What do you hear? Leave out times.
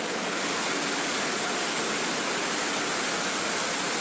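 Automatic car wash tunnel equipment running: a loud, steady rushing noise with a faint hum underneath.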